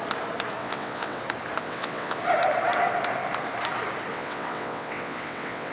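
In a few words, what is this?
dog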